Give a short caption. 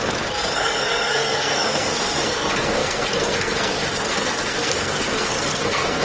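A wood lathe spins a wooden spinning-top blank while a hand-held turning chisel cuts into it: a steady scraping rush of the tool on the turning wood.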